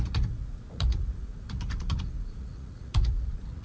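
Typing on a computer keyboard: irregular keystrokes in short runs, entering a phone number, over a low hum.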